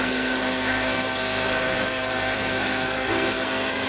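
Heavy-equipment diesel engine running steadily at constant speed, a continuous mechanical hum with a few steady tones, while the crane lifts the excavator.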